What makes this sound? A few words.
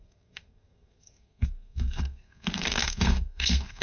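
slime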